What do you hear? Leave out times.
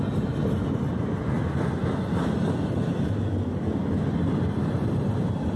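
Freight cars of a long mixed train rolling past at close range, a steady rumble of steel wheels on the rails as autoracks, intermodal well cars and boxcars go by.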